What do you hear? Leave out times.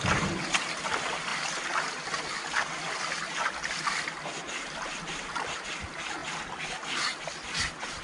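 Water splashing and trickling around an Asian elephant being scrubbed by hand as it stands in a pool, with many short splashing and rubbing strokes.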